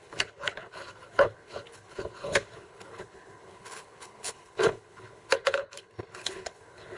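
Handling noise from a carbon fiber delta-arm rod and small hardware being moved about on a 3D printer bed: scattered short knocks and clicks with light rubbing between them.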